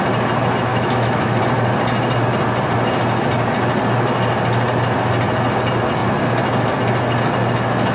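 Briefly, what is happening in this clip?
Geminis GE 1200-5-3G heavy-duty engine lathe running under its 50 HP main drive: a steady hum and whirr of motor and gearing that holds at one speed.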